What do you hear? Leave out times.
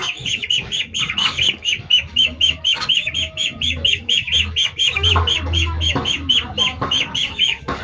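Young ducks peeping.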